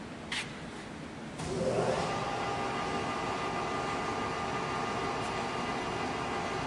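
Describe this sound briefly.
Poreba TR135 lathe starting up: a short click.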